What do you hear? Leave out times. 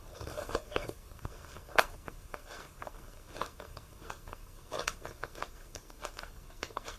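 Close-miked eating sounds of a bowl of strawberry ice cream and snacks in milk: chewing and crunching, broken by frequent short sharp clicks.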